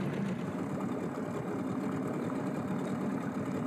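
Small outboard motor running steadily at a fast, even putter, pushing a dinghy across calm water.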